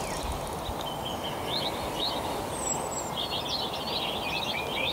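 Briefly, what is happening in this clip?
Small birds chirping and singing throughout.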